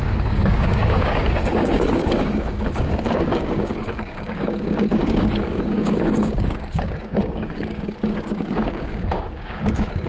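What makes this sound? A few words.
mountain bike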